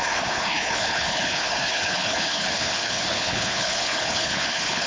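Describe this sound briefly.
Handheld Ozito electric heat gun blowing hot air onto a vinyl go-kart sticker to soften it, its fan and airflow making a steady even rush.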